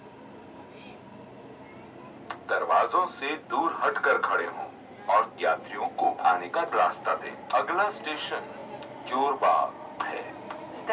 Jor Bagh station, Civil Colony, BK Dutt Colony, New Delhi, Delhi, India - 11 Jor Bagh metro station
Announcements recordings in a metro car at Jor Bagh station.
Zoom H2n + Soundman OKM